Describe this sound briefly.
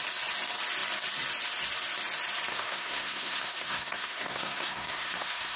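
Garlic and cumin sizzling in hot oil in a metal kadhai, with the scraping of a steel spatula stirring them.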